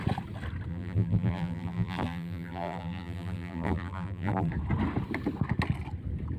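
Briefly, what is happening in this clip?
Floating gill net being hauled aboard over the boat's rail and net drum: irregular knocks and clatters of net, floats and fish against the hull, over a steady low rumble of the boat's engine.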